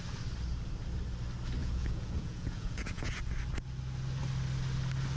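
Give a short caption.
Ford 6.4 Power Stroke V8 turbo-diesel running steadily at low trail speed, heard from inside the cab, with tyre and rolling noise over the muddy track.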